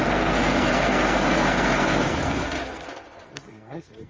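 Portable sawmill's engine idling steadily, then shut off about two and a half seconds in, the sound dying away quickly.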